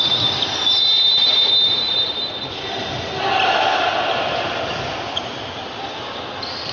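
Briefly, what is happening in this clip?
Volleyball match in a reverberant gym.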